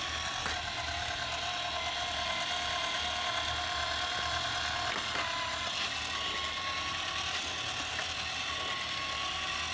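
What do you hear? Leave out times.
Small electric motor and plastic gears of a toy engine-shed playset's turntable whirring steadily as it spins a die-cast engine around.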